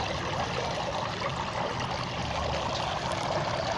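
Water running steadily in a stone globe fountain, trickling over the basin around the floating sphere.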